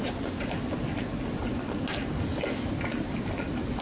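Close-miked chewing of a mouthful of hamburger: irregular wet mouth clicks and smacks, the loudest about two and a half seconds in.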